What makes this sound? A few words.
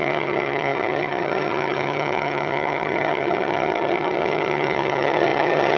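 model locomotive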